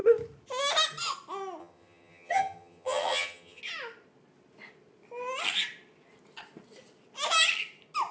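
A baby laughing in several high-pitched, breathy bursts of giggles, with short pauses between the fits.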